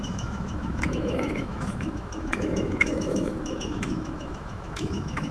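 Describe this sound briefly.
Close-up chewing of fried chicken, wet and smacking, with scattered sharp clicks of lips and teeth at uneven intervals.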